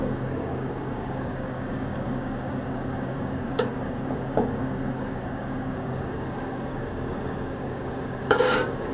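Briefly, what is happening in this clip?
Cooking at a griddle: a steady sizzle and hum, broken by about a dozen sharp clicks and knocks of metal utensils against the griddle and dishes.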